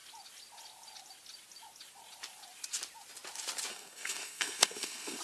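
A dove cooing in short repeated notes for the first half, then a growing run of cracking and rustling brush as an elephant pushes through the bush, with one sharp crack about four and a half seconds in.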